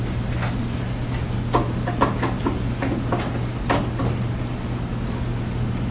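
Stylus tapping and scratching on a pen tablet screen while writing by hand, a series of irregular light ticks over a steady low hum.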